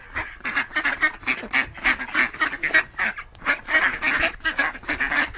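Ducks quacking in a fast, overlapping chatter of short calls, several a second, which cuts off abruptly at the end.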